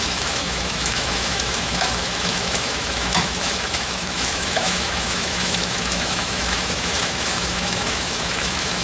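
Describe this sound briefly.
Thin slices of marinated beef sirloin sizzling steadily in hot oil in a frying pan as they are seared, with a few light clicks of metal tongs against the meat and pan.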